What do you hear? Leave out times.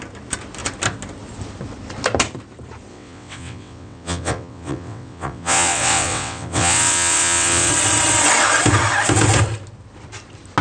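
Cordless drill-driver tightening the screw that holds a new door catch to a dishwasher's metal top rail.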